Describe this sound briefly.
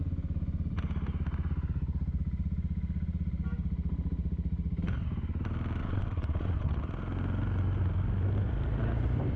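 Suzuki Thunder 250 motorcycle engine idling.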